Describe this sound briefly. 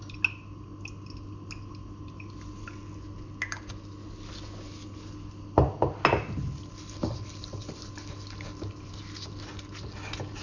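Gloved hands rubbing olive oil and seasoning into a raw chicken breast in a stainless steel bowl: wet squishing, with scattered short knocks and clinks of the metal bowl. A steady low hum runs underneath.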